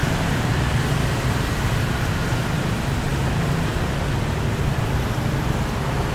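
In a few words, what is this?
traffic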